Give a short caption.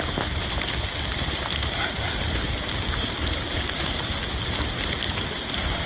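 Steady rain falling through forest, with footsteps on a wet, muddy trail and a few sharp ticks.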